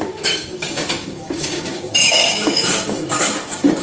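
A metal spoon scraping and knocking against a metal saucepan in irregular strokes while stirring a thick chocolate mixture, with one sharper clink near the end.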